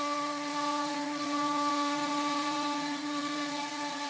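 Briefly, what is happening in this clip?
CNC router spindle running steadily while it cuts grooves into a large sheet: a steady whine made of several fixed tones, with the hiss of the cut over it.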